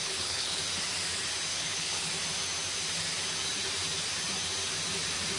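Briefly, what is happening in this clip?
A 125 mm random orbital sander with 60-grit paper runs steadily on a lacquered veneer tabletop, cutting through the old coating to bare wood. It makes a steady hum with a thin high whine over a hiss.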